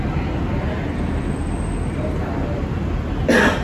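A man coughs once, short and sharp, near the end, over a steady low background rumble.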